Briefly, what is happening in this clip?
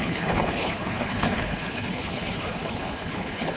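Steady low rumbling background noise of a shopping-mall concourse, with no distinct events.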